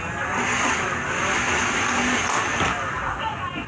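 Battery-powered Nerf blaster's motor whirring steadily, with a sharp click about two and a half seconds in and a fainter one just after.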